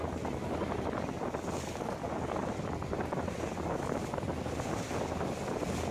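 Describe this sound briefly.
Wind buffeting the microphone on a harbour ferry's deck, in gusts, over the steady low drone of the ferry's engine and the wash of water.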